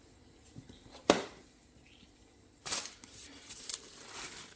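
Plastic lunch box being opened: a sharp snap of its clip latch, the loudest sound, then a second clack and a soft rustle of paper towels being handled.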